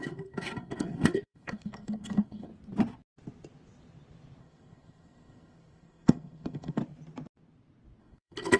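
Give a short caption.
Clear plastic and glass containers being handled on a stone counter: clusters of sharp clicks and ringing clinks.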